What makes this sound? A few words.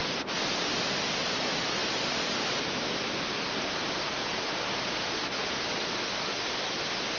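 noise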